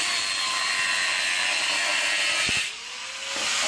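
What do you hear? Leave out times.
Angle grinder with a cutting disc cutting notches into steel upper control arms. After a few knocks.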